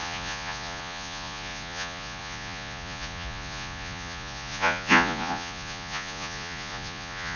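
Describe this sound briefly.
Chopped gongura (sorrel) leaves sizzling and crackling as they fry in oil in a steel kadai.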